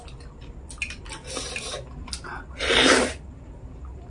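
Close-miked mouth sounds of a person eating wheat dhido and fish head curry by hand: wet chewing with small clicks and lip smacks, and one loud slurping rush of about half a second about three seconds in.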